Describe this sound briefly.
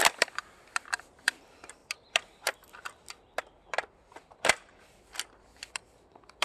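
Airsoft guns firing: scattered single shots mixed with short full-auto bursts.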